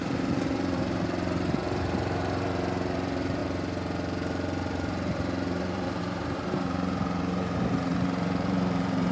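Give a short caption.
Petrol walk-behind rotary lawn mower running at a steady speed while being pushed across grass.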